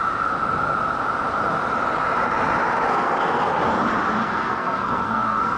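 A chorus of 17-year periodical cicadas (Magicicada) makes a steady, high-pitched whistling drone. A passing car swells and fades over it about halfway through.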